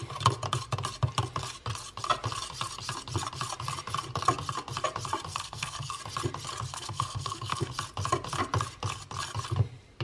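Table knife stirring a powdered greens drink in a plastic cup, the blade scraping and clicking against the cup's sides in quick, continuous strokes. It stops just before the end.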